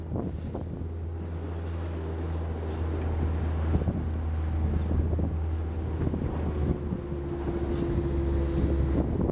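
Motorboat engine running with a steady low drone while the boat heads through a choppy sea, with wind rushing over the microphone and water splashing around the hull.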